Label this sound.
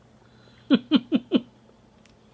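chewing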